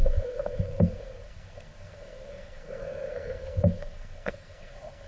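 Muffled underwater sound picked up by a camera in its waterproof housing: a low rumble and faint hum, with a few sharp knocks or clicks about a second in and twice near the four-second mark.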